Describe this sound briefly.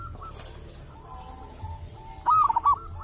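Zebra dove (perkutut) singing.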